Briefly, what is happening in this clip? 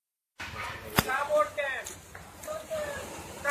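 Steady rushing noise of surf washing in at the waterline beside a grounded bulk carrier's hull, with a low rumble underneath.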